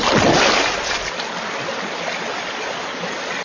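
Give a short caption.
Water lapping against a rowboat.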